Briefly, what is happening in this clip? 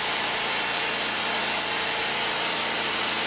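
Baker 18 band sawmill sawing a seasoned spruce log, its 23 HP Briggs & Stratton engine running steadily under load as the band blade cuts, with an even, continuous noise. The band was pretty dull, in the owner's view.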